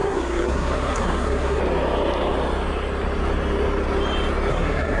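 Riding noise on a moving scooter: steady wind rumble on the microphone over engine and road noise, slowly getting a little louder as it gathers speed.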